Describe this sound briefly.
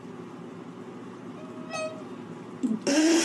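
Cat sounds over a steady low hum.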